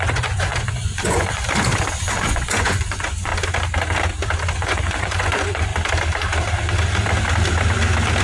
Soundscapes > Urban
Rain And Train And Car
This is a recording of the rain outside my bedroom window. A train passes by, then a car.